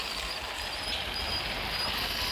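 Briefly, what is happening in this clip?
Steady vehicle traffic noise with a low rumble.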